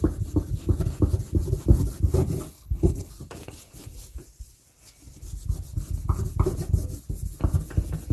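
Microfiber cloth rubbing back and forth over a painted sheet-metal panel, polishing the paint in quick strokes. The rubbing eases and goes quieter for a moment in the middle, then picks up again.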